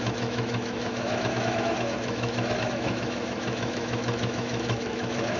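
Electric sewing machine running at a steady speed, stitching a seam along the edge of a pillow, with an even motor hum that holds one pitch throughout.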